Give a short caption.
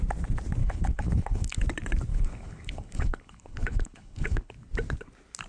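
Close-miked ASMR hand sounds.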